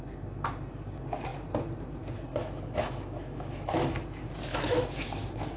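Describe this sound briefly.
Small objects being handled: a scattered run of short clicks and knocks after a quiet start.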